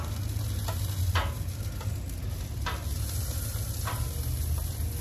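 Food sizzling on a Blackstone propane flat-top griddle, with a few sharp clinks of a metal utensil against the cooktop as the cooked sausages are taken off.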